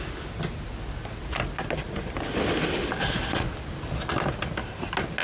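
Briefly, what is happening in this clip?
Scattered sharp clicks and light knocks of handling.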